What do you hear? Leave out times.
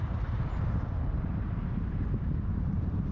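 A car driving on a city road: a steady low rumble of engine, tyre and wind noise.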